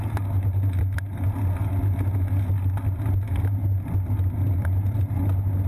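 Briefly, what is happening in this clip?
Steady low rumble of wind and road vibration picked up by a GoPro Hero 2 mounted on a bicycle's seat post while riding, with a few sharp ticks.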